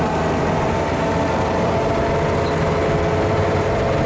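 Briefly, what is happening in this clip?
John Deere 325G compact track loader's diesel engine running steadily under load while its hydraulic brush-cutter attachment mows tall dry grass, with a steady whine over the engine.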